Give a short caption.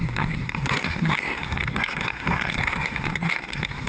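Mini jet boat engine and jet drive running hard at speed, with the rush of water spray and wind over the hull.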